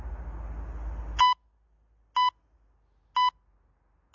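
Interval timer beeping: three short beeps about a second apart, then one longer beep, a countdown marking the end of a timed exercise interval. A steady low background rumble stops at the first beep.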